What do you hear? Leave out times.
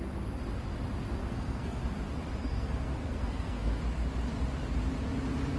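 Road traffic passing close by: a steady rumble of engines and tyres, with engine tones rising and falling as vehicles go past.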